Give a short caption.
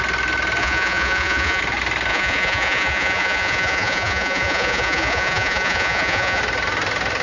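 Mahindra 475 DI tractor's four-cylinder diesel engine idling steadily, with a steady high whine running over it.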